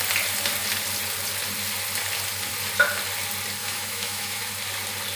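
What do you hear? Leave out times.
Chopped onion sizzling in hot tempering oil in a kadhai: a loud hiss the moment it goes in, slowly settling to a steady fry.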